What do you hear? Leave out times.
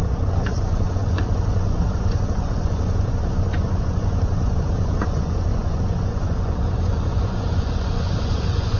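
Heavy tipper truck's diesel engine running steadily while parked, kept running as the load of sand is tipped out.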